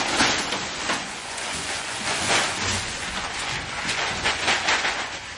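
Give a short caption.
A compressed bale of wood shavings emptied from its plastic wrap onto a wooden floor: a continuous dry rustling, pouring hiss with crinkling of the plastic bag.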